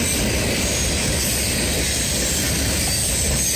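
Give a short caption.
Loaded coal-coke hopper cars of a freight train rolling past close by: a steady, loud rumble of steel wheels on rail, with thin high squealing from the wheels over it.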